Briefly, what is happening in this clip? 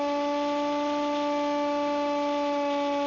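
Stock electric motor and propeller of a Nitroplanes Hawk Sky model plane, whining at a steady cruise throttle.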